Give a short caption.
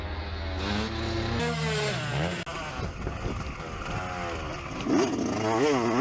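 A 2019 Yamaha YZ125's two-stroke single-cylinder engine, heard from a helmet camera, revving up and dropping back again and again as the rider works the throttle and gears.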